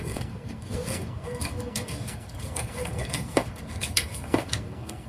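A knife blade scraping and cutting the dry fibrous husk of a coconut in irregular short strokes. The strokes are faint scratchy snicks, a few of them sharper than the rest.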